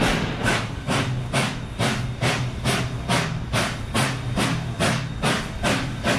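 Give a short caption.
Durango & Silverton K-28 2-8-2 steam locomotive No. 473 working.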